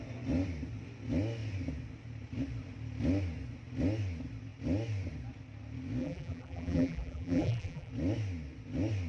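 Kawasaki Z1000 inline-four, fitted with a mid pipe and an Akrapovic-branded slip-on muffler, revved in quick throttle blips, a little more than one a second. Each one rises sharply and drops back toward idle.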